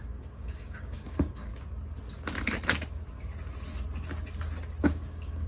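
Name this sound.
shuffling cards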